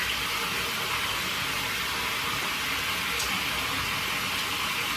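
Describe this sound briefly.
Handheld shower running steadily into a bathtub as a small dog is washed, an even hiss of water.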